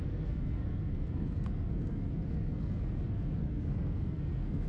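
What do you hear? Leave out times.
Boeing 787-8 airliner on its takeoff roll, heard from inside the cabin: a steady, loud, deep rumble of engine and rolling noise, with a few faint rattles.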